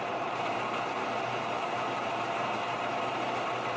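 Milling machine running at a steady speed with an edge finder turning in its spindle, locating the workpiece edge before drilling: a steady hum with a few held tones.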